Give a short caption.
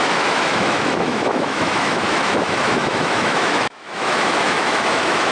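Water of a large waterfall rushing and crashing in a steady, dense rush.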